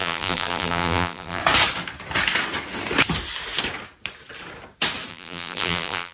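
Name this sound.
packaging wrap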